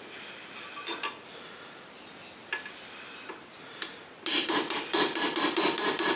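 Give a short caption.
Hand engraving.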